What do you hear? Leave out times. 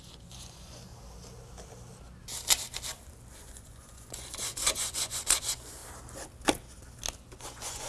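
A cloth rubbing and wiping over the truck's plastic tailgate and pillar trim, heard as faint scraping.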